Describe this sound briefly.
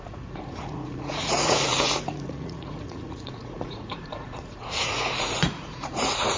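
Close-miked eating.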